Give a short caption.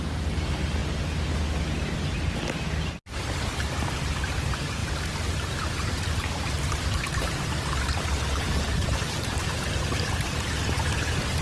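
Shallow rocky creek trickling and splashing in a steady wash, over a low rumble.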